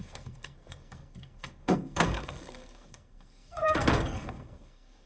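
Light knocks, then two heavy thuds: a sharp one about one and a half seconds in and a longer one about three and a half seconds in.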